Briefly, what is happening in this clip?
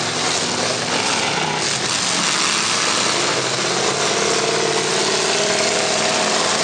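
Several full-size demolition derby cars' engines running and revving, their pitch rising and falling, with a few sharp knocks from cars colliding.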